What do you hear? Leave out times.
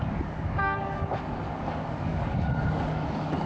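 Victorian Railways K-class 2-8-0 steam locomotive K163 moving slowly with a steady low rumble.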